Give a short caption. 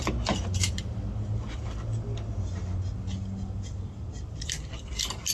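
Scattered metallic clinks, taps and knocks as C-clamps and hand tools are handled against a plastic front lip spoiler being fitted under a car's bumper. The clicks come in clusters.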